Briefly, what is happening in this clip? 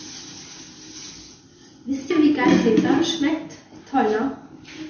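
Kitchen handling noises: scattered knocks and clicks of things being moved and set down, with a few short stretches of indistinct voice.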